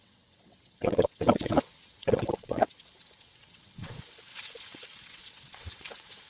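Battered fennel pieces sizzling in hot oil in a frying pan, the sizzle growing louder about four seconds in as more pieces go in. A cluster of sharp knocks, a fork working against the egg bowl, comes about a half to two and a half seconds in.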